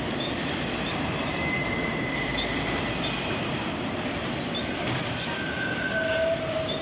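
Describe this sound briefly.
Loaded autorack freight cars rolling past in a steady loud rumble of wheels on rail.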